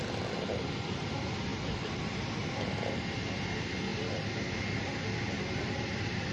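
Jet airliner cabin noise while taxiing on the ground: the engines at idle make a steady rumble with a constant low hum.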